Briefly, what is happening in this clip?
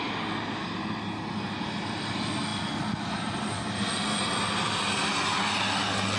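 Cessna 208B Grand Caravan EX floatplane's turboprop engine and propeller, a steady drone growing louder as the plane approaches.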